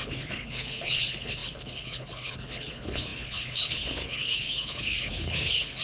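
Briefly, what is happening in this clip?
An aviary flock of zebra finches chattering, many short nasal calls overlapping without a break, with wing flutters as birds hop and fly between perches.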